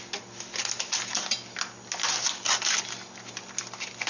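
Plastic fish packaging crinkling and crackling as a fillet is unwrapped onto a cutting board, in an irregular run of small crackles that is busiest in the middle.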